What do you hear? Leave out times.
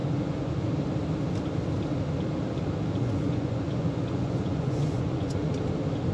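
Steady engine and road noise inside a Chevrolet Tahoe's cabin as it drives.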